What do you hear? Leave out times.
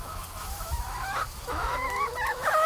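A flock of chickens clucking and calling.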